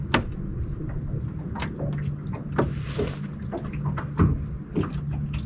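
Water slapping and knocking against the hull of an aluminium fishing boat, a handful of separate knocks, over a low steady hum that grows a little stronger partway through.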